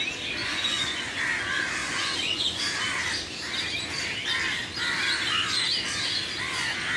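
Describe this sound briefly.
A dense chorus of many birds in the trees, chirping and twittering at once with no break, over a steady low hum.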